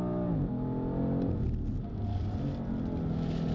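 BMW M4's twin-turbo straight-six heard from inside the cabin, pulling at high revs. Its pitch drops sharply under half a second in, then climbs again near the end.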